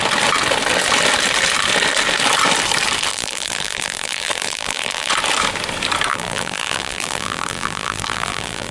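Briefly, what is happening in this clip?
Plastic bag crinkling and rustling as it is handled and emptied into a pan, with many quick crackles.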